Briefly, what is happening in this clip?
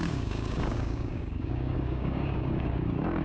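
Carbureted Yamaha YFZ450 quad's single-cylinder four-stroke engine under way on a dirt trail, revving up and down again and again with the throttle. Occasional knocks and rattles come through over the engine.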